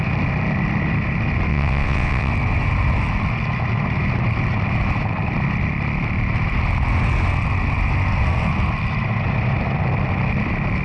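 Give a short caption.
Quarter midget race car's single-cylinder Briggs & Stratton Animal engine running steadily at racing speed, heard close from the car itself.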